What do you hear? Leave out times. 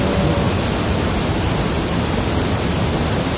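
Sol Duc Falls, a large waterfall, rushing as a loud, steady, even wash of water noise.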